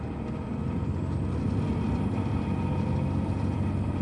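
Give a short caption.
Detroit Diesel Series 60 engine of a 2003 MCI D4500 coach running, heard on board inside the bus.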